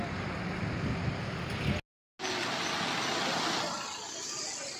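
Street traffic noise, a steady rush from vehicles driving past on the road. It cuts out to silence for a fraction of a second about two seconds in, comes back louder, and eases off about four seconds in.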